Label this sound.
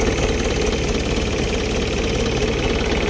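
backhoe engine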